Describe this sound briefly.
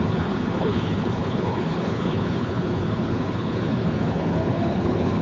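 Steady road and engine noise inside a moving car's cabin, with faint voices under it.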